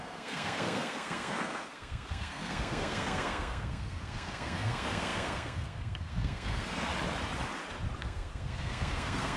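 Small waves breaking and washing up a sandy shore, the hiss swelling and fading every two to three seconds. Wind rumbles on the microphone through the middle.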